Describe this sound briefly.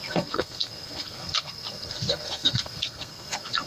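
Close-miked mukbang eating sounds: two people chewing chicken curry and rice and smacking their lips.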